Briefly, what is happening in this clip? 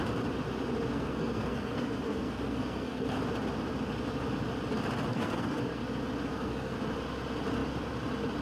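Small engine of a rail motorcar (speeder) running steadily as it rolls slowly along the track, with a few louder noises on top.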